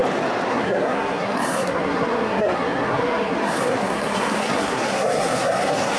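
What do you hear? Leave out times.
Steady rush of flowing river water, with a few faint short sounds on top.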